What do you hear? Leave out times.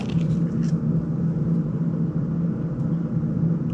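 Small metallic clicks and taps of a precision screwdriver and tiny screws being worked on an FPV drone's frame and motor mount, over a steady low hum.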